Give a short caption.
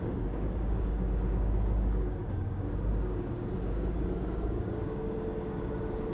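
Hino Profia semi-tractor's diesel engine and road noise heard from inside the cab while driving.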